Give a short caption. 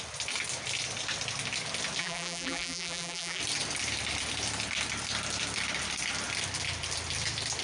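Steady rain falling on a paved yard and garden plants: a dense, even patter of drops.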